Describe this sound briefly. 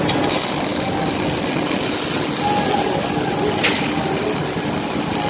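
Two Panasonic welding robots arc welding at once: a steady hiss from the arcs over a faint steady hum.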